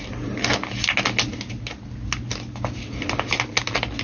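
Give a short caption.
Paper crinkling and crackling in short, scattered bursts as a many-layered origami fold is creased and shaped by hand; the paper is thick at this point and is prone to tearing.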